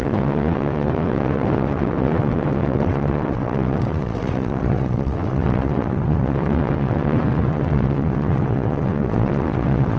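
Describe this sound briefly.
Steady, loud road and wind rumble of a car driving, heard from inside the vehicle, with wind buffeting the microphone. It is a dense rumble with no distinct engine pitch.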